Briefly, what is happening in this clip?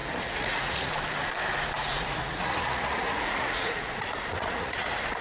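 Ice hockey skates scraping and carving on the ice.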